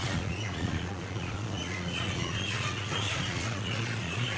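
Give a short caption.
Birds squawking and chirping without a break, over a steady low hum.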